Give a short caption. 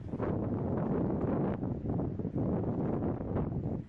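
Wind buffeting the microphone.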